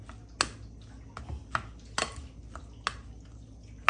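A white plastic spoon stirring and pressing cold cooked rice in a glass mixing bowl: soft squishing of the grains, broken by several sharp clinks of the spoon against the glass.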